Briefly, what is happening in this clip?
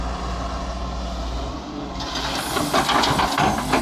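Doosan DX140W wheeled excavator's diesel engine running steadily, its pitch dipping briefly a couple of times under hydraulic load.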